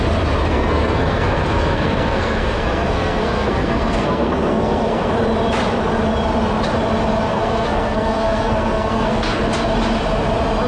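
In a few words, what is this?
train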